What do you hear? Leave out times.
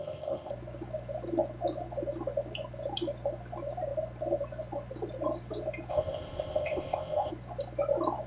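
Aquarium water bubbling and gurgling continuously, with scattered small ticks, over a steady low hum.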